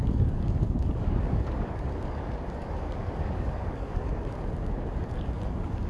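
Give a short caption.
Wind buffeting the microphone of a camera riding in a high-altitude balloon's payload train.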